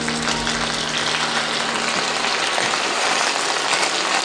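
Lamb rib chops sizzling in hot oil in a frying pan as they are laid in, a steady crackling sizzle with one sharper tick about two and a half seconds in.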